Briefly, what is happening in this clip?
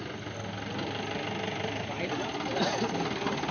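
A jeep engine running at low revs under faint background voices.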